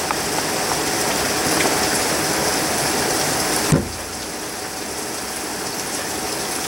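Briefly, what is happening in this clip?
Heavy storm rain falling steadily, with scattered drips and taps. A faint steady hum runs underneath.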